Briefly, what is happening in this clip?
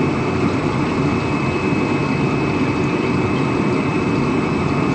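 PE tube laminating (covering) machine line running steadily, with water spraying in its cooling trough: an even hiss with two constant high-pitched whines.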